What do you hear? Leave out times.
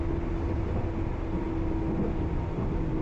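Seibu 2000 series electric train running, heard from inside the car: a whine from the motors and gears falls slowly in pitch as the train slows, over a steady rumble of wheels on track.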